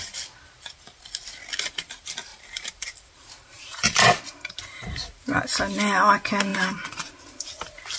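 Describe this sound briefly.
Scissors snipping through card and a paper doily, with scattered light clicks and rustles of paper being handled.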